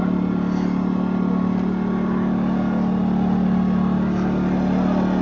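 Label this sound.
engine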